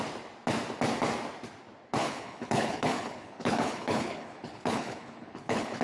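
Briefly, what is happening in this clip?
Neighbourhood consumer fireworks going off.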